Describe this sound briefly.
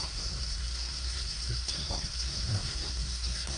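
TIG welding torch at a steel pipe: a steady hiss with a few sharp clicks.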